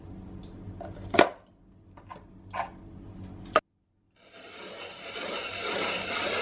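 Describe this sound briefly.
Hand-cranked ice shaver: a few sharp knocks and clicks as the block of ice is set into the shaver and the top fitted.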